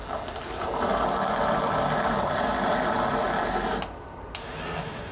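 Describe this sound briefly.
Electric makeup brush spinner running, spinning a brush in its glass bowl to spin it clean and dry.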